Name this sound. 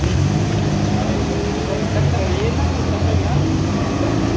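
voices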